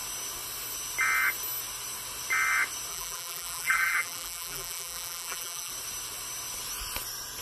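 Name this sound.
EAS alert tones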